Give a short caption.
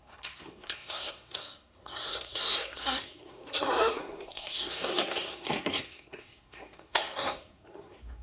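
A person chewing and biting roasted chicken: irregular wet mouth clicks and crunches.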